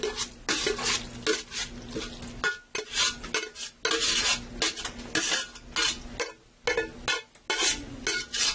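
A spoon scraping and knocking against a metal Dutch oven as macaroni in meat and cheese sauce is scooped out and dropped into a metal baking pan, in irregular scrapes and clunks that die away about eight and a half seconds in.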